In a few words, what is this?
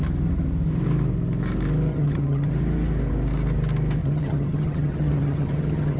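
UTV engine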